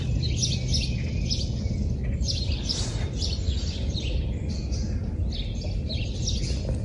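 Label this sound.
rooster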